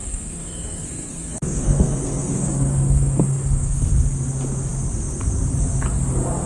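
Insects shrilling steadily in a high continuous drone, with a low steady hum underneath and a few faint ticks. The sound drops out for an instant a little under one and a half seconds in.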